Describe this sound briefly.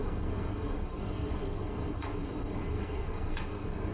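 A metal spatula stirring a thin fish and okra curry in a granite-coated wok, with a few sharp clicks of the spatula striking the pan.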